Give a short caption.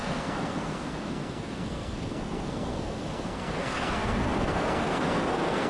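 Ocean surf breaking and washing up a sandy beach, with wind buffeting the microphone.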